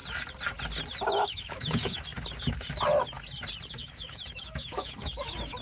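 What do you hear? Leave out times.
Native Korean chicks peeping constantly in short high calls.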